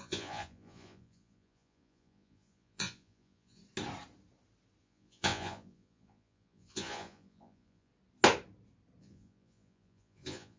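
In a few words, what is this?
spoon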